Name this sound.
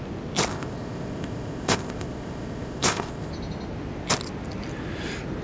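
ferro rod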